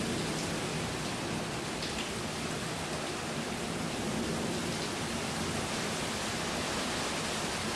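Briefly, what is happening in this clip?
Thunderstorm.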